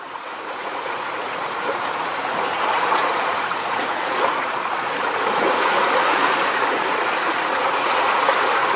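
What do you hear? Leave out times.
A steady rushing hiss like running water.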